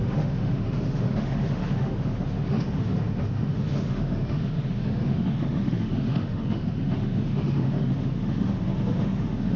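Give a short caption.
Compact tractor's engine running steadily under load while the tractor is driven.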